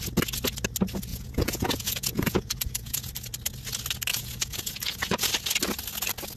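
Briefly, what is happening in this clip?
Scissors cutting through sheets of coloured paper.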